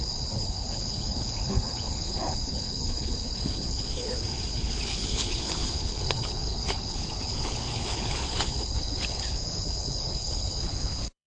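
Steady high-pitched trilling of an insect chorus, with a few faint clicks in the middle; it cuts off suddenly near the end.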